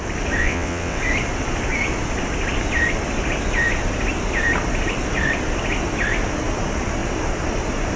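Steady high insect hum, with a run of about ten short, evenly spaced chirps, roughly one and a half a second, that stops about two-thirds of the way through.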